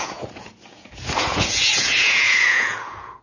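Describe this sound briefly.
A sheet of paper flapping and rustling as it is shaken and swung fast through the air, mixed with grunting, snorting vocal fight noises.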